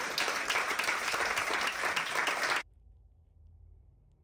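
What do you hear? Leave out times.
Theatre audience applauding steadily.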